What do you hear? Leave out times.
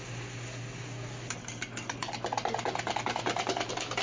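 Dashi broth boiling in a pot, a steady bubbling hiss.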